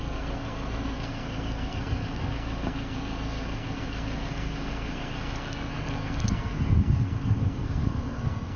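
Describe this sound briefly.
Car engine idling with a steady hum.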